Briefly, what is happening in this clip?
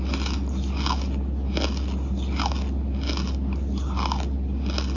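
Close-miked chewing of a mouthful of edible charcoal paste.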